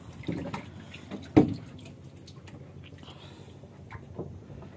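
Water dripping and splashing, with a few short knocks and one sudden loud thump about one and a half seconds in.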